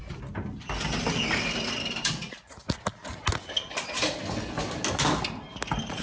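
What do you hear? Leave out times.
Manual elevator doors and gate being slid open and shut.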